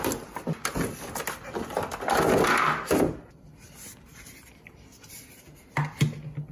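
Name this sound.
plastic packaging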